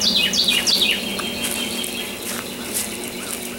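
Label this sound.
bird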